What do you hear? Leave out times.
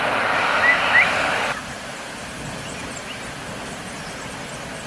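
A KC-130's four turboprop engines at high power on its takeoff roll.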